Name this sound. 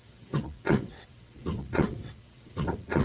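brake pedal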